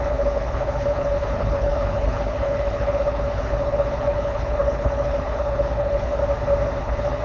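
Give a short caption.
Diesel engine of a Plasser & Theurer multiple tie tamper (MTT) idling while the machine stands still: a steady low rumble with one constant hum held over it.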